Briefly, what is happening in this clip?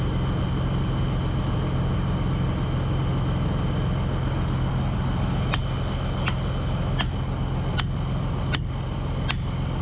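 Heavy diesel engine of a Cat 988 wheel loader running steadily.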